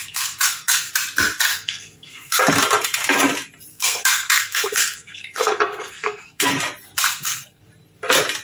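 Crisp fried golgappa (pani puri) shells being cracked open by fingers poking through their tops: clusters of sharp crackles, one puri after another, with short pauses between them.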